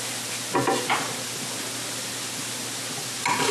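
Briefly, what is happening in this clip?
Plastic spatula scraping and knocking in a metal frying pan on a gas stove.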